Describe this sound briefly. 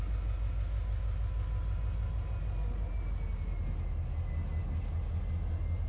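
EMD SD40-2 diesel locomotive and its freight train rumbling past.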